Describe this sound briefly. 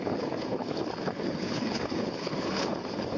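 Small boat's outboard motor running steadily while towing a dinghy, with wind buffeting the microphone and water rushing past.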